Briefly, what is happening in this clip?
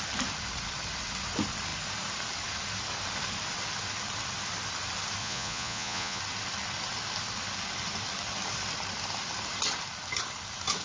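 Cuttlefish pieces frying in chili spice paste in a wok, a steady sizzle.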